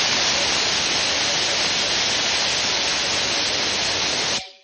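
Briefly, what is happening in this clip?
Tire buffing tool spinning its wheel against the rubber inside the tire, roughing up the area around the puncture to prepare it for a patch.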